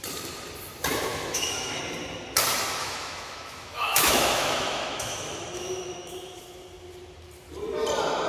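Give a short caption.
Badminton rally.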